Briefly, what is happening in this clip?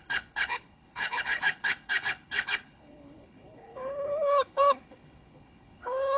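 Domestic hens clucking close up.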